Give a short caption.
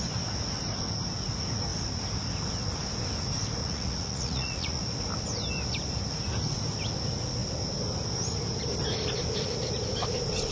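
Insects trilling steadily in two high-pitched bands, over a low steady rumble, with a few brief chirps.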